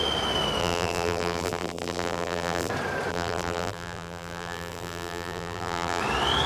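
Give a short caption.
Kirovets K-700A tractor's YaMZ V8 diesel engine running hard, with a high whine that follows engine speed.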